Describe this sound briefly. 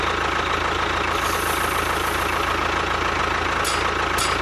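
A small motor running with a steady hum.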